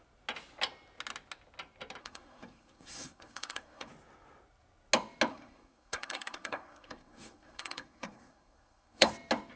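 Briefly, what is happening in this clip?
Ratchet torque wrench clicking in irregular strokes and short runs while tightening the outer shear bar bolts, with a few louder single sharp clicks among them.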